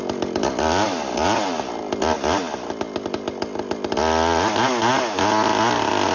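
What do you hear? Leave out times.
Big two-stroke chainsaw with a 4-foot bar, blipped up and down a few times.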